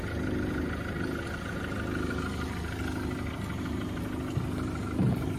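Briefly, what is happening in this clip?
Ignition key jingling in the switch.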